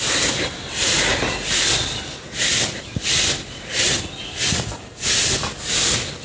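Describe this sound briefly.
Hand broom sweeping a dirt yard.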